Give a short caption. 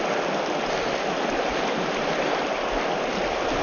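River water running past, a steady rush.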